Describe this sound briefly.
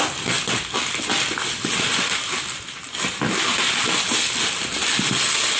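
Plastic wrapping crinkling and rustling as it is cut with scissors and pulled off a boxed polisher, with many irregular sharp clicks and crackles.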